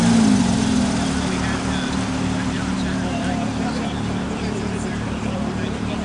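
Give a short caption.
Porsche 911 GT3 RS's flat-six engine running at low revs as the car rolls slowly by. The revs rise and fall briefly a few times.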